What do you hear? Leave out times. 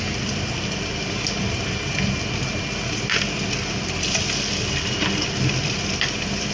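Egg-coated chicken kebab patties shallow-frying in oil in a nonstick pan.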